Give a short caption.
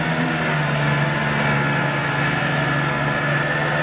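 Boat motor running steadily, a continuous hum made of several held tones.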